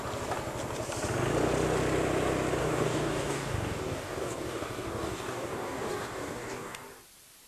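A sharp click right at the start, then a motorcycle engine pulling away with a steady note that fades as the bike rides off. The sound cuts off suddenly near the end.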